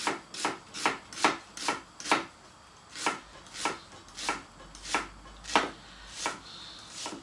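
Knife slicing an onion into half-moon slices on a wooden chopping board: a steady run of knife strokes knocking on the board, about two or three a second, spacing out and stopping near the end.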